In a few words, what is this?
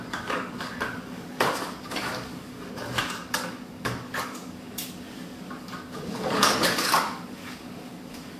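zip ties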